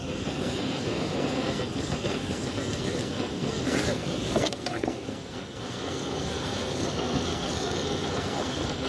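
Gas torch burning steadily while it heats a stuck fitting on a trailer's brake chamber, with a few knocks about three and a half to four and a half seconds in.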